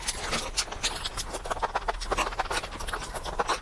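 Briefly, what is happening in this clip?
Close-miked eating sounds.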